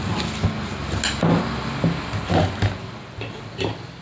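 A plastic rechargeable emergency lantern being handled and tipped over to be opened: a handful of knocks and clatters, the loudest about one and a half seconds in.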